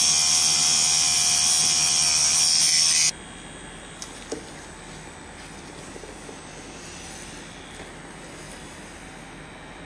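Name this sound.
tattoo machine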